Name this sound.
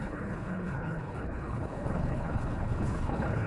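bus engine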